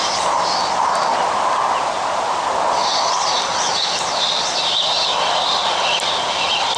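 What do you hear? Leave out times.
Several songbirds singing and chirping over a steady background hiss.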